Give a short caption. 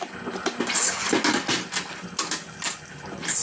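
Clinks and knocks of porcelain espresso cups and a metal portafilter being handled at an espresso machine, a quick run of sharp strikes.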